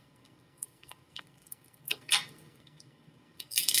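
Hands handling a still-sealed oracle card deck box: scattered small clicks, a short rustle about two seconds in, and a denser crackling rustle near the end.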